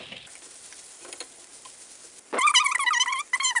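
Potato filling being stirred with a spatula in a frying pan, with a low sizzle and a few scrapes. About two and a half seconds in, a loud, high-pitched wavering call cuts across for just over a second.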